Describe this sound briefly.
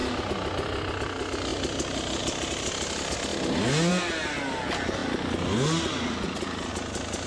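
Off-road dirt bike engine being ridden through rough ground, revved up and down again and again in short throttle bursts, its pitch rising and falling many times.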